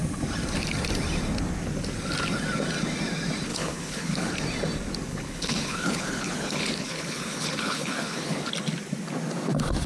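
Water lapping and sloshing around a float tube, with light wind on the microphone. A quick cluster of three or four loud knocks comes about nine and a half seconds in.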